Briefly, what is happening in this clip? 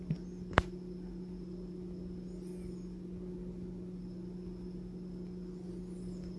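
Steady low hum.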